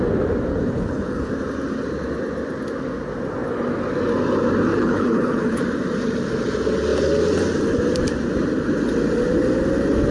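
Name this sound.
e-bike motor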